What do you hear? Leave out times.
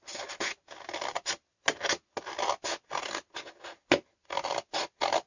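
Scissors cutting through a large sheet of scrapbooking paper.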